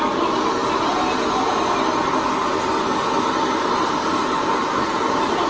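Gas torch flame burning with a steady, even rushing hiss.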